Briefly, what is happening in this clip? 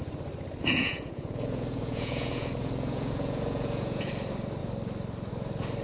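Motorcycle engine running steadily while riding over a rough gravel road, with road noise underneath.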